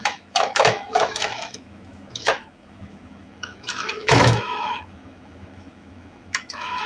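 A VHS cassette pushed into the front slot of a Panasonic NV-G30 video cassette recorder: a run of clicks and clunks as the loading mechanism takes it in, the loudest about four seconds in. About six seconds in there is a click, then a steady whirring as the tape threads and starts to play.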